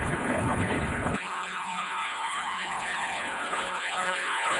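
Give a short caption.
A convoy of lorries driving past close by, with engine and tyre noise, and truck air horns sounded again and again.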